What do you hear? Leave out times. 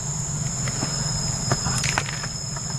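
Insects droning in the surrounding trees as two steady high-pitched tones.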